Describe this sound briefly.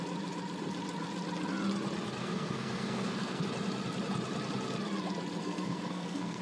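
Suzuki DF25 four-stroke outboard motor running.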